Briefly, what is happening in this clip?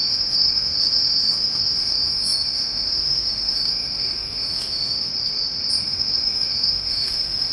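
A steady, high-pitched trill that goes on without a break.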